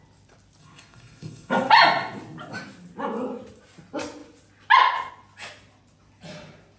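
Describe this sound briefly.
Cats chewing faintly on a raw chunk of meat.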